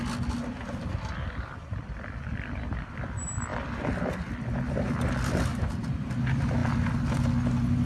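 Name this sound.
SUV engine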